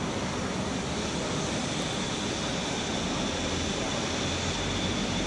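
EF65 DC electric locomotive hauling a Shiki 1000 heavy-freight car, rolling slowly into the station with a steady mechanical hum; a deeper low hum comes in near the end as it draws closer.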